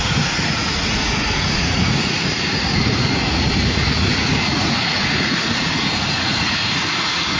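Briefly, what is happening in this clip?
Jet engines of a Boeing 757-200 at taxi power.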